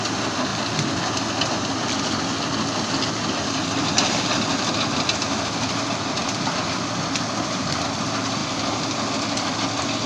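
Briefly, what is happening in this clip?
Tractor-driven Yapel DG 140 reaper-binder running as it cuts through dense dry reeds: a steady mix of the tractor and machine running with the rustle and crackle of reed stems being cut and brushed aside, with small snaps here and there.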